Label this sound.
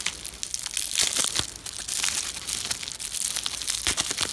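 bubble wrap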